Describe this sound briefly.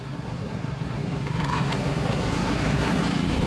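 A road vehicle approaching and passing close by.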